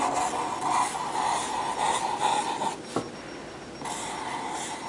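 Black felt-tip permanent marker scratching across paper in squiggly strokes. It stops about three seconds in, with one small tap, and starts again about a second later.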